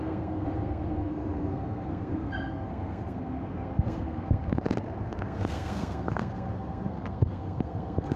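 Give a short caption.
MTR M-Train running through a tunnel, heard from inside the car: a steady running rumble with a steady motor tone.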